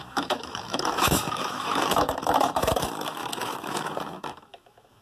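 3D-printed Beyblade spinning tops whirring and grinding on a plastic stadium floor, with many sharp clacks as they collide, the hits loudest in the middle. One hit knocks the switch frame off a top, and the sound dies out about four and a half seconds in as the tops come to rest.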